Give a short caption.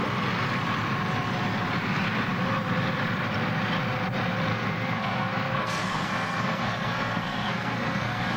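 Steady running noise of armoured tracked vehicles, engines and tracks going at an even level throughout.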